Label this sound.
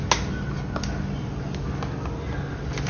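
water tap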